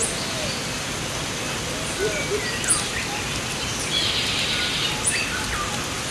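Light rain falling with a steady hiss under a chorus of forest birds: short high chirps and whistled, gliding calls. There is a low held note near the start and a brief insect buzz about four and a half seconds in.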